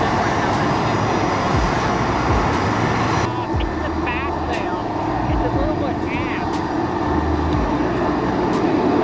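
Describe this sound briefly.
A Bombardier CRJ-200 regional jet's two rear-mounted General Electric CF34 turbofans running at taxi power: a steady jet whine, with high tones over a broad rush.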